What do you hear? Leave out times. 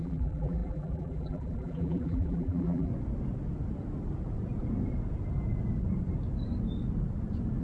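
Steady low outdoor rumble with no clear pitch, typical of wind on the microphone, with a few faint short high chirps scattered through it.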